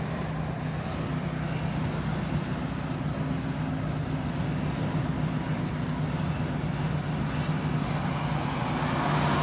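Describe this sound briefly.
Steady running noise inside a truck cab on a wet road: a low engine hum under tyre and road noise.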